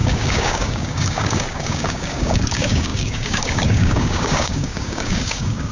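Wind buffeting a chest-mounted action camera's microphone over the splashing of a hooked landlocked Atlantic salmon at the water's edge. Dry grass rustles and crackles as the fish is dragged up the bank, with many short irregular knocks and splashes throughout.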